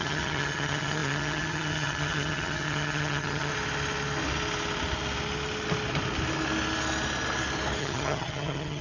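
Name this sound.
skid steer engine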